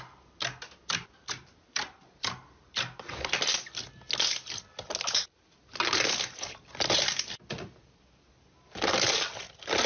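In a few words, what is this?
slime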